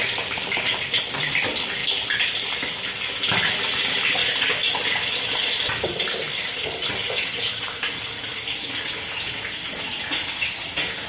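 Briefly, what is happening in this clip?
An egg frying in hot oil in a wok.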